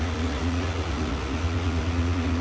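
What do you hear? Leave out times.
A steady mechanical hum.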